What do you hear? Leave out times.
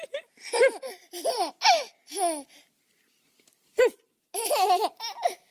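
Baby laughing in short bursts of high-pitched giggles.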